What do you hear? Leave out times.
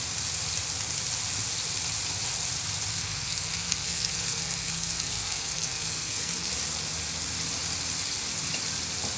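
Vegetables sizzling steadily in hot oil in a wok as they are tipped in, a pinakbet sauté of string beans, eggplant and bitter melon.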